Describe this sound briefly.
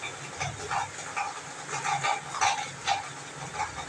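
A metal spoon stirring chicken pieces through thick gravy in a steel pan.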